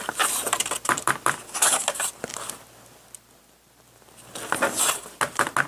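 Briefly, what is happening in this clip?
Index cards and a clear acrylic stamp block being handled on a cutting mat: paper rustling with sharp clicks and taps as the block is set down and pressed.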